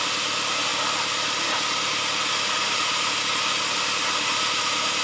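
Engine-driven sawmill running steadily: a continuous mechanical drone with a steady whine over it and no change in speed.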